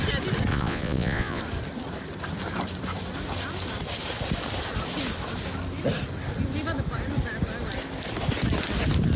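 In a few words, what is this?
dog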